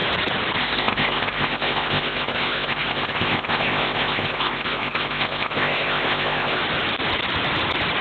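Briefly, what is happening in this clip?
Stadium crowd of baseball fans cheering and shouting loudly without a break, celebrating a win.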